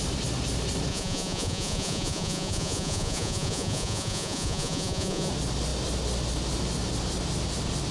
Xinguang Rd., Pingzhen Dist. - The train runs through
Next to the tracks, Cicada cry, traffic sound, The train runs through, The microphone is placed in the grass
Zoom H2n MS+ XY